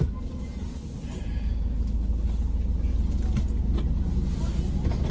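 Suzuki car idling, heard from inside the cabin, with small rustling sounds as a passenger climbs into the back seat. One sharp thump near the end.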